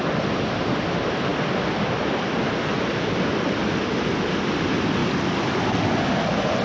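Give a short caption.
A steady rushing noise with no engine tone, even in level throughout.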